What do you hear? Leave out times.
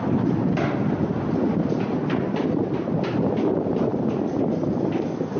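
Steady rumbling noise echoing in a concrete pedestrian tunnel, with scattered sharp footstep taps.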